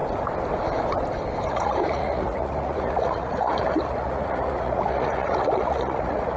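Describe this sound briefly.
Running water of a mountain creek.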